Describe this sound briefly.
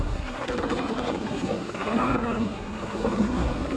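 A YT Jeffsy full-suspension mountain bike rolling fast downhill over dry, hard dirt and loose gravel.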